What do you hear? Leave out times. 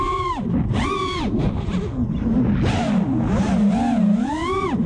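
Brushless motors (DYS Fire 2600kv) of a 220 mm FPV quadcopter whining from onboard, the pitch rising and falling sharply with the throttle through flips and rolls, with gusts of wind rush in between.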